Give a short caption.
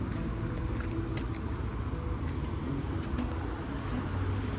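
Outdoor city ambience: a steady low rumble of road traffic, with a few faint clicks scattered through it.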